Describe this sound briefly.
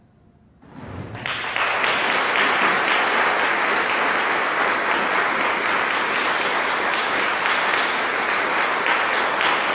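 Audience applause.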